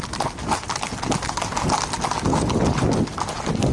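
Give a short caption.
A ridden horse's hooves clip-clopping on a paved road, a continuous run of hoofbeats as the horse moves along.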